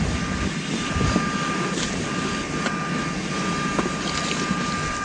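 Wind buffeting the microphone on open water, a low rumbling hiss, with a faint steady thin whine and a few light ticks over it.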